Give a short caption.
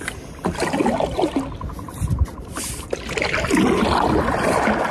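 Stand-up paddleboard paddle strokes in river water.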